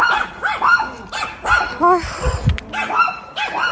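Several neighbourhood dogs barking over and over in quick runs of short, high barks.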